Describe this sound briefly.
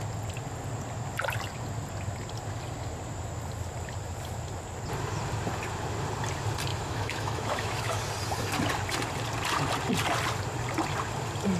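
Muddy water sloshing and trickling.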